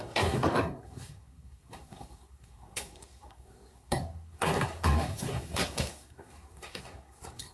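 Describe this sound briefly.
Scattered knocks and thunks of hands working at an Indesit condenser tumble dryer whose drum has stopped: the door being shut and the mains plug being pulled from the wall socket.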